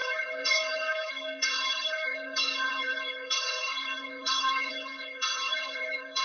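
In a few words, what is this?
church bell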